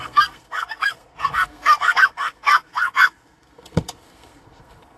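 Two small dogs yapping inside a pickup cab: a rapid run of sharp, high-pitched yaps for about three seconds, then they stop. A single knock sounds about four seconds in.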